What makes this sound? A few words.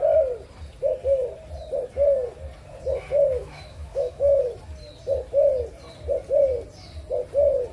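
dove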